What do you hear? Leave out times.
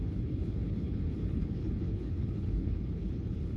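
Cabin noise of a Boeing 737-800 in flight: the steady low rumble of its CFM56-7B turbofan engines and the airflow over the fuselage, heard from a window seat. It holds an even level throughout.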